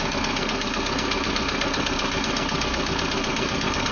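International Harvester 152 slant-four engine of a 1965 Scout 800 idling steadily with an even, rapid beat. It idles smoothly, a healthy engine pulling about 22 inches of vacuum while its idle mixture is being set.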